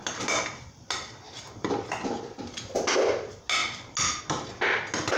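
A utensil clinking and scraping against a bowl while stirring a thick breadcrumb-and-cornstarch paste, in uneven strokes about one or two a second. The loudest scrapes come about three seconds in and near the end.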